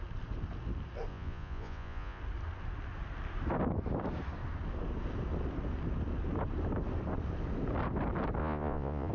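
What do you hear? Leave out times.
Street riding ambience: wind on the microphone and road traffic.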